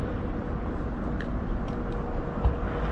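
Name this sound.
wind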